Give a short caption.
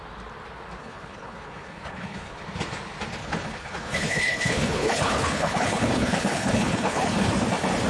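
Stadler Flirt electric multiple-unit trains passing close by: a rumble that builds as one approaches.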